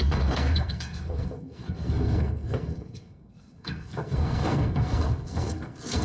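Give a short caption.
A sheet of steel plate being worked out of a stack of steel stock: irregular scraping as it rubs against the bars.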